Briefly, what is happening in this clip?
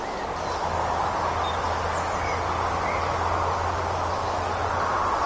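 Steady outdoor rushing noise with a few faint bird chirps.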